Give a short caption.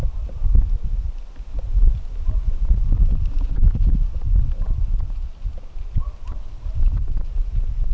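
Wind buffeting the camera microphone: a loud, uneven low rumble that rises and falls throughout.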